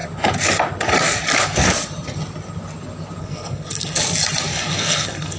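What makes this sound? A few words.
pouring water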